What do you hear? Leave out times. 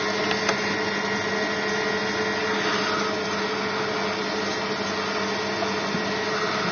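Electric A/C vacuum pump running with a steady hum. It is pulling vacuum on a car's air-conditioning system, slowly drawing UV leak-detection dye in through the low-side port. A few light clicks and knocks.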